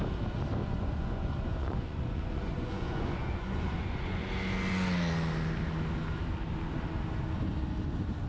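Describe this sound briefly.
Wind rushing over a moving action camera's microphone with steady road rumble while riding along a road.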